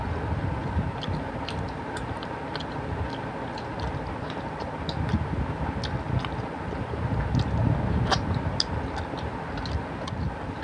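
Scattered small clicks and ticks as fingers pick through a piece of curry-soaked fish on a steel plate, pulling out bones, over a low steady rumble.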